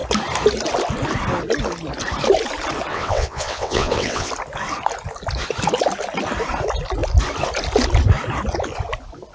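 Lake water splashing and lapping against a moving packraft's hull, with an uneven low rumble of wind on the microphone.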